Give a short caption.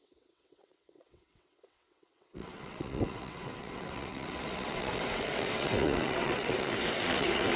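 Koleje Mazowieckie electric commuter train running in along the platform, its wheels and running gear rumbling on the rails.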